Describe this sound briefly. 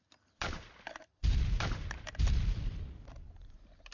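Battle gunfire: single rifle shots cracking out one after another, each with a long echoing tail, over fainter scattered shots in the distance.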